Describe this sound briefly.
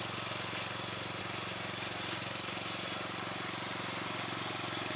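Small petrol engine of a homemade push mower running steadily at high speed, its fast-spinning blade mowing through tall grass.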